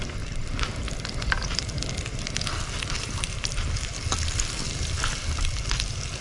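Gözleme with salami slices frying in olive oil in a pan on a portable gas canister stove: a steady sizzle with small crackles, over a low steady rumble.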